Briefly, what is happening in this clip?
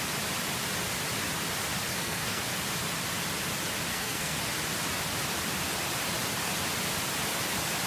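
Waterfall: water cascading over terraced limestone tiers into pools, a steady, even rush.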